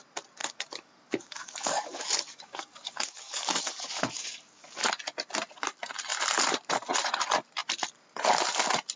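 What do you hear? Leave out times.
Plastic wrapper of a sealed trading card pack crackling and rustling as it is handled.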